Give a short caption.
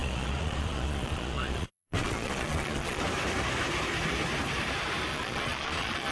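Steady road and traffic noise with wind rush, heard while riding on a moving motorbike through city streets.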